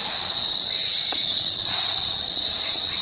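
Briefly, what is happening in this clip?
A steady, high-pitched chorus of insects in the woods at dusk, with scattered faint clicks and soft rustles over it.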